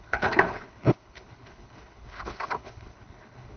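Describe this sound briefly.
Bamboo knocking and clattering in sharp, irregular knocks as poles are handled and dropped.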